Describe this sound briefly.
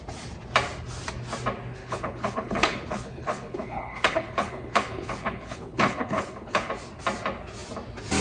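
Paint spray gun running with a steady whine.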